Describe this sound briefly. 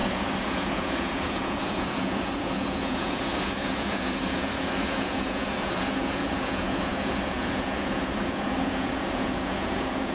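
Frecciarossa ETR 500 high-speed electric train rolling slowly over the station tracks with a steady hum.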